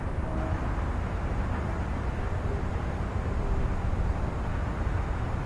Castle Peak, Tuen Mun, Hong Kong - Castle Peak
Castle Peak is 583m high, located in Tuen Mun, Western part of New Territories. It is one of the "Three Sharp Peaks of Hong Kong", together with Sharp Peak and High Junk Peak. A television broadcasting principal transmitting station can be found at its peak. You can hear the traffic sounds far away from the soundless peak.
青山海拔583米高，位於香港新界西部屯門區，與釣魚翁山和蚺蛇尖合稱「香港三尖」。其主峰頂有香港數碼地面電視廣播兼模擬電視廣播發射站。在山頂的無聲，使你能聽到遠處公路的聲音。
#Cricket, #Construction, #Traffic
香港 Hong Kong, China 中国, 30 January, 13:23